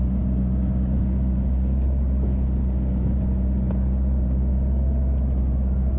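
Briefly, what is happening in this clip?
Sherp all-terrain vehicle's diesel engine running at a steady speed as the vehicle drives across lake ice, a constant low drone.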